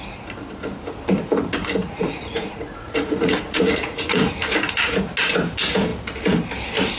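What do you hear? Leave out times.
Hand work on the lock parts inside a car door.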